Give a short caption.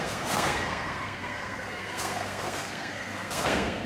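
Karate gi snapping sharply with quick punches, mostly in pairs.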